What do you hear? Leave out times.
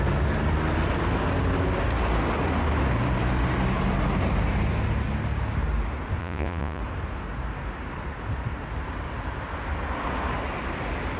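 Jet airliner passing low on its landing approach.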